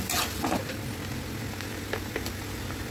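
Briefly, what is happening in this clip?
A metal spatula stirring and scraping through vegetables sizzling in oil in a kadai.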